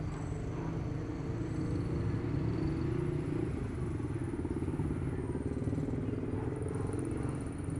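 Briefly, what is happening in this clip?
Street traffic: the small engines of motorcycle tricycles and motorbikes running and passing, a steady low drone with a few brief louder sounds from passing vehicles.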